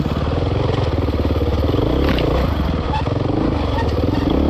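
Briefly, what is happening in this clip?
Kawasaki KX450X dirt bike's single-cylinder four-stroke engine running hard on a dirt trail, its pitch rising and falling continuously with the throttle.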